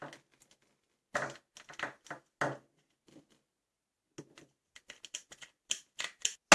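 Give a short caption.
Pet parrots playing with plastic toys: irregular sharp clicks, taps and clatter of beaks, claws and toys on hard surfaces, including a steel pot and a stainless steel sink.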